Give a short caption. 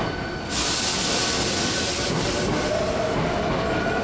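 Hankyu 8300-series electric train pulling out of a station.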